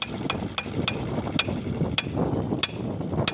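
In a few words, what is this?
arc welding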